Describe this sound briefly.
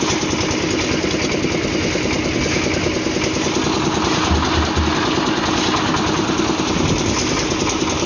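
Engine of a portable concrete mixer running steadily.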